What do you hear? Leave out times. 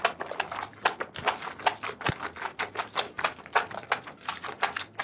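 A person chewing and eating sauced seafood: a dense, irregular run of clicks and crunches from the mouth.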